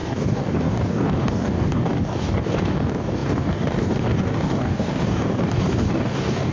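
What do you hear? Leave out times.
Indian Railways express train running at speed, heard from an open coach door: steel wheels clacking over rail joints under a steady rush of air.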